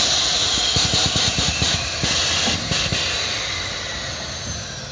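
Air-ride suspension on a Chevrolet C10 pickup dumping its air: a loud rushing hiss that fades steadily over several seconds as the truck drops down onto its wheels, with a thin whistle falling in pitch near the end.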